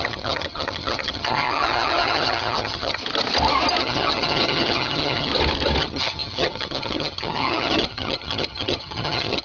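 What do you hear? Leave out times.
An old Dodge engine being cranked over by its starter in repeated spells with a rapid chugging rhythm while the gas pedal is pumped. The engine is flooded with fuel and does not settle into running.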